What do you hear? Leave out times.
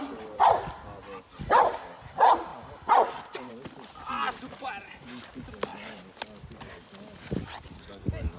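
A Boxer barking at a protection-work decoy.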